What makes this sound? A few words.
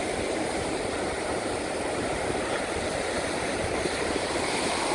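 surf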